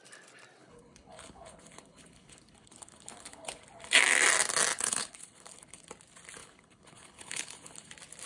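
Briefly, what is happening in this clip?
Bubble-wrap mailer and plastic wrapping crinkling and rustling as hands open the package and pull the binder out.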